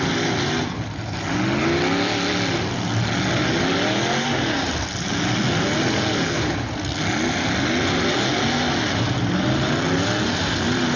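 Several demolition derby cars' engines revving hard at once, their pitch repeatedly climbing and falling as the drivers floor them and back off, over a constant din of exhaust noise.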